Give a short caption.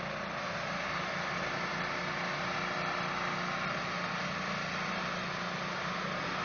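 Pressure washer's engine running steadily under load, with the hiss of water jetting from a rotary flat-surface cleaner onto concrete.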